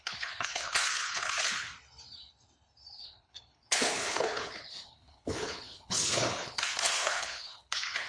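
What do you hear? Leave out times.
Toy gun shots: about ten sharp, hissing bangs, some close together.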